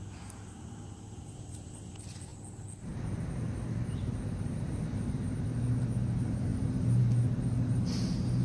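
A low, steady mechanical hum that becomes louder after about three seconds, with a short scraping sound near the end as the valve cover is lifted off the cylinder head.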